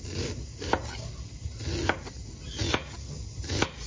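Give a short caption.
Chef's knife slicing an onion on a wooden cutting board.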